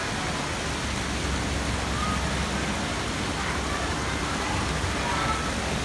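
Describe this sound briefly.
Steady outdoor background noise with no clear single source.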